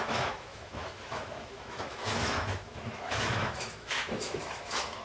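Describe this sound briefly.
Several irregular thumps and clunks, with short rustles between them, as a lever-action carpet stretcher (Kneeless) is set into the carpet and worked along the wall.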